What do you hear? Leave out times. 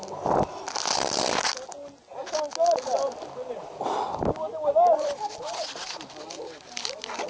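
A person crawling through a corrugated pipe.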